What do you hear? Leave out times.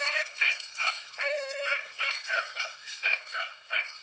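Beagles baying.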